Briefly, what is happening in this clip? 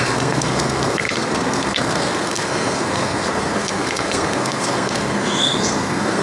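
Ten-week-old Cardigan Welsh Corgi puppies play-fighting, one mouthing and chewing on the other: small, sharp clicks and rustles on the grass, with a couple of brief high squeaks.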